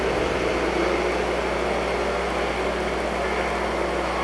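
Steady, muffled drone of dirt-track SportMod race cars running around the track, heard from inside the announcers' booth.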